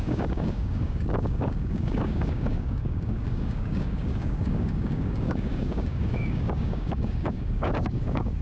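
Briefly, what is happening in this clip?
Strong wind buffeting the microphone of a camera on a moving e-bike: a loud, constant low rumble with frequent gusty thumps.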